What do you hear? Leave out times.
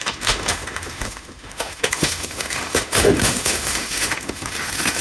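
Plastic shrink wrap being torn and peeled off a Pokémon TCG booster box: crinkling cellophane with many small clicks and taps.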